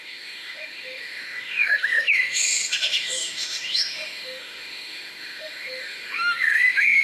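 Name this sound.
songbird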